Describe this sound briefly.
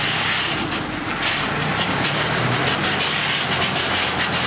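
Rotopress garbage truck's rotary packer running, grinding and crushing bagged rubbish in the rear hopper, over the truck's engine held at raised speed for the compactor. The noise is a continuous rough grinding and hissing over a low hum.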